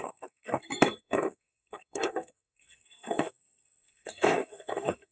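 Plastic foosball player figures and parts clinking and rattling against a steel rod as they are handled and fitted onto it, in a string of irregular clinks with short pauses between.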